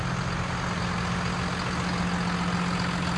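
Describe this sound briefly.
The diesel engine of a Hino 268 box truck idling steadily, a Hino J08E inline-six.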